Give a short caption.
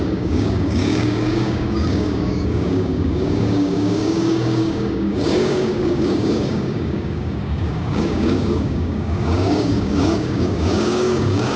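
Monster truck's supercharged V8 engine revving hard, its pitch rising and falling over and over, with occasional sharper knocks.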